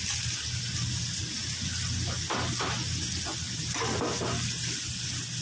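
Shrimp with garlic and green chili frying in a pan, sizzling steadily. A metal utensil scrapes and knocks against the pan a few times a little past halfway as the shrimp are stirred.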